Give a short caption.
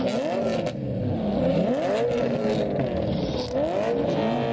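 Parked BMW M3-type performance cars revving their engines over and over.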